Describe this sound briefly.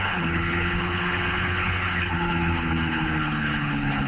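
Suzuki GSX-R600 K4's inline-four engine running hard at high revs, heard from onboard the bike with wind noise.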